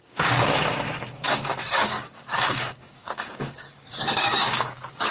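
A steel shovel scraping into gravel and rock, with dirt and stones rattling as they are tipped onto a classifier screen over a 5-gallon bucket. It comes as a series of separate scrapes and pours; the first, about half a second in, is the longest.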